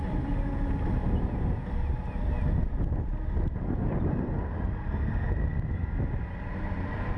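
A vehicle's engine running with wind noise buffeting the microphone as it travels along a road and through a turn. The rumble is steady throughout.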